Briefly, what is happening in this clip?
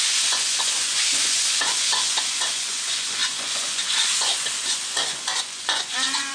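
Chili paste with seasoning sizzling as it is stir-fried in a hot wok.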